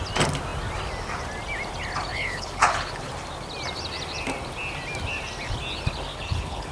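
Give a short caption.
Small birds chirping and twittering over a steady low rumble of open-air ambience, with a few sharp knocks.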